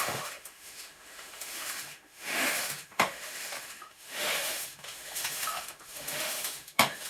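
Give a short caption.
Plate-loaded barbell in a squat rack.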